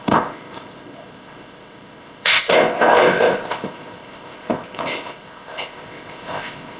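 Plates and eating utensils clinking and knocking, with a louder clatter about two seconds in and a few lighter knocks after it.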